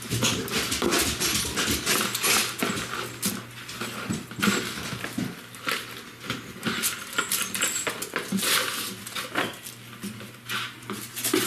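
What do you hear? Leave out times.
Paper gift bags and tissue paper rustling and crinkling as cats play in them, in irregular crackles and taps.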